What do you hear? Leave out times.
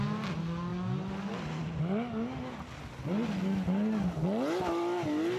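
Porsche 911 GT3 rally cars' flat-six engines revving hard, the pitch climbing and falling again and again through gear changes and lifts, as the cars pass one after another.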